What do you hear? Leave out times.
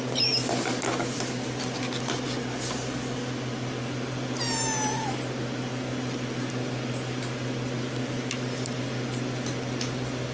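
RagaMuffin kittens mewing while they play around a plastic ball-track toy, with a few sharp knocks.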